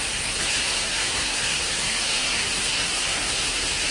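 Steady hiss of a microphone's background noise, unchanging throughout, with no distinct sound.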